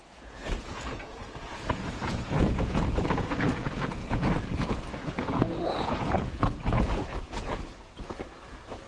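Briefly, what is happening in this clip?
Mountain bike riding down a rocky, leaf-strewn trail: tyres rolling over dry leaves and rock, with a constant clatter of clicks and knocks from the bike.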